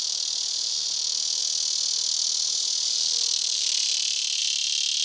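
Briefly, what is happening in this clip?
Prairie cicada (Tibicen dorsatus) singing.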